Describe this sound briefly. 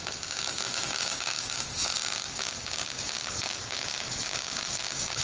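MIG welding on steel plate.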